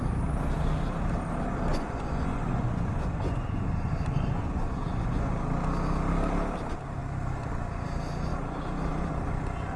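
KTM 200 Duke's single-cylinder engine running as the motorcycle is ridden along at low speed, heard from the rider's position, with a brief dip in level about six and a half seconds in.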